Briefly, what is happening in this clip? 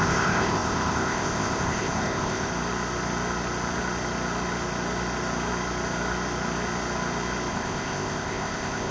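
A 7.1 CFM rotary vane vacuum pump running with a steady hum as it pulls the chamber down through a few Torr.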